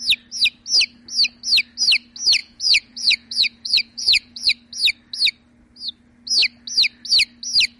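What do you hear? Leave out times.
A young domestic chicken chick peeping.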